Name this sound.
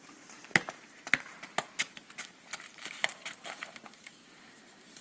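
basketball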